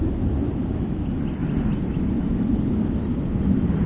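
Steady, uneven low rumbling noise of wind on an outdoor camera microphone.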